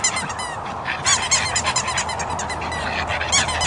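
A dog's squeaky toy squeaking in quick runs as the French bulldog bites and tugs at it: one run carries on through the first second, another comes a little after one second, and a short one comes near the end.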